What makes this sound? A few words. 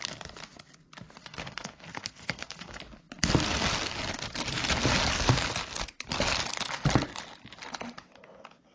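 plastic bag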